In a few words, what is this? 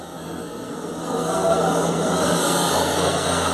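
tractor engine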